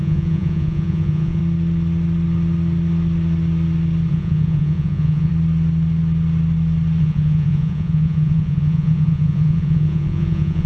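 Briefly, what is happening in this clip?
Microlight trike's engine and pusher propeller running steadily in cruise flight: a constant drone that holds one pitch throughout.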